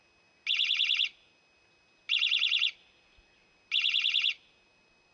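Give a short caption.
Vibration-activated bicycle anti-theft alarm sounding.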